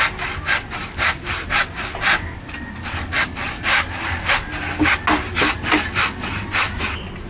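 Hand saw cutting through an upright bamboo post in quick back-and-forth strokes, about four a second. The strokes weaken briefly about two and a half seconds in, pick up again, and stop near the end.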